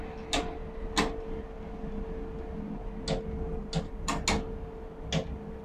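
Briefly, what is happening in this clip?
Steel-mill overhead ladle crane cab: a steady hum and faint tone with many irregular sharp clicks.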